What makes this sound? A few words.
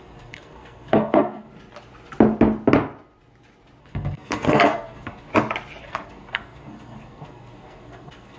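ice cubes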